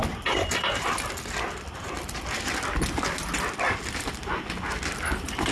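Two boxer dogs playing tetherball on gravel: paws scuffling on the loose stones and dogs panting, with a few sharp knocks scattered through.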